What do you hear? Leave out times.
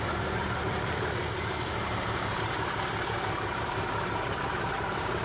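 Class 37 diesel locomotive 37419's English Electric V12 engine working hard as the train pulls away, heard through an open coach window.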